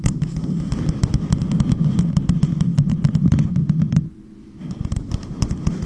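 Long pointed fingernails tapping rapidly on a tall cup fitted over a microphone: fast, irregular clicks over a low, muffled resonance from the cup. The tapping stops briefly about four seconds in, then starts again.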